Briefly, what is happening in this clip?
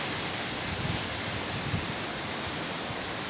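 Tall mountain waterfall plunging down a rock cliff: a steady, even rush of falling water.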